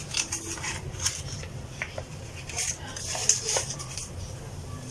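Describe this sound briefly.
Paper-craft handling: a scattered run of short, crisp rustles and clicks from paper strips, a cardboard tube and sticky tape being worked by hand.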